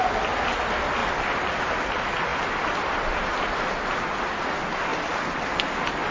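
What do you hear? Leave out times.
Concert-hall audience applauding steadily.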